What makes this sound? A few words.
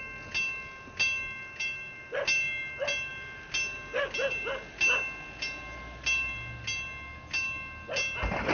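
crossing bell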